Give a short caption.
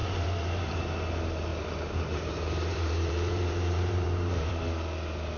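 BMW K1100LT's inline four-cylinder engine heard from the rider's seat under way, the engine note dipping and climbing again several times as revs change through the bends, over steady wind rush. A thin high whine rises and falls with the revs.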